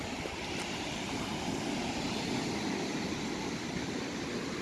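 Surf washing onto a sandy beach: a steady rushing noise that swells a little midway.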